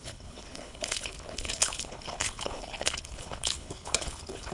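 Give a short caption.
Close-miked eating: a person biting and chewing food, with frequent, irregular sharp crunches.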